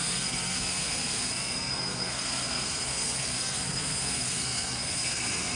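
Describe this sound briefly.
Automatic flip mattress tape edge sewing machine running: a steady mechanical hum.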